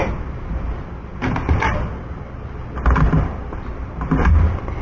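Clicks and knocks from handling a small Bluetooth speaker and plugging a cable into its side, in three short clusters about a second and a half apart.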